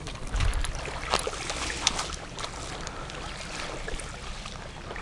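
Shallow seawater lapping and trickling with irregular small splashes, and wind rumbling on the microphone now and then, strongest about half a second in.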